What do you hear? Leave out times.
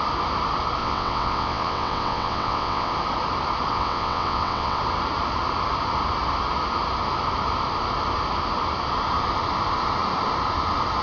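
Steady hiss of a noise test signal played through a bare Legacy 696-2 woofer in free air, driven by a Tripath TK2050 amplifier for a frequency-response measurement. The hiss is strongest in a band around 1 kHz and thin in the bass, as an unboxed driver sounds.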